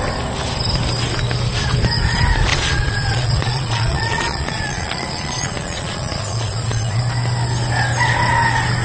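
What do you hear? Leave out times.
Roosters crowing with small birds chirping, over an outdoor background.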